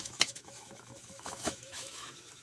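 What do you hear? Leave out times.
Rubber flip-flops slapping on a bare concrete floor.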